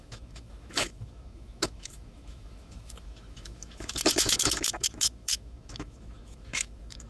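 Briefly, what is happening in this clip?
Hand screwdriver driving small screws into a plastic RC servo mount, heard as five short bursts of rapid clicking, with light clicks of parts being handled in between.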